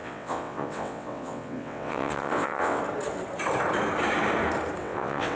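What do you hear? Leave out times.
Foosball table in play: sharp knocks of the ball being struck by the figures and hitting the table, with small clicks and rattles of the rods between.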